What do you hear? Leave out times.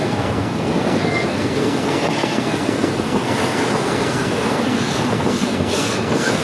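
GE diesel locomotives approaching under power with the horn sounding.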